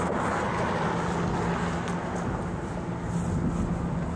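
A motor vehicle's engine running nearby: a steady low drone over outdoor noise, with a couple of sharp knocks near the end.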